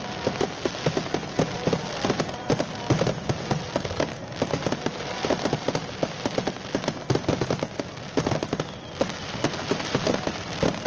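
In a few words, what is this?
fireworks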